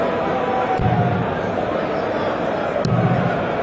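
Darts striking a bristle dartboard: two sharp thuds about two seconds apart, over a steady arena crowd murmur.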